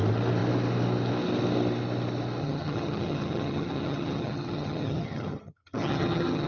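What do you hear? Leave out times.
Electric food chopper, its motor unit sitting on top of the bowl, grinding spices with water into a paste.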